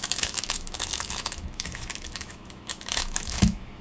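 Plastic wrapper of a trading-card pack crinkling and tearing as it is opened, dense crackles for the first two seconds and then sparser ones, with a brief low sound near the end.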